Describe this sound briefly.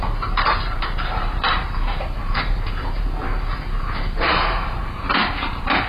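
Amur leopard kitten hissing and spitting in short, sharp bursts, warning off another leopard that is trying to get at its carcass.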